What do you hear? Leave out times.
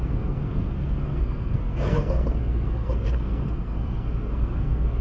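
Steady low rumble of a car driving on the road, engine and tyre noise.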